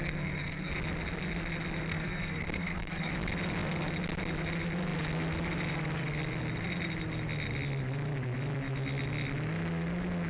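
DJI Flame Wheel F450 quadcopter's four electric motors and propellers buzzing loudly, heard up close from the camera on board, the pitch wavering up and down as the throttle changes through the turns.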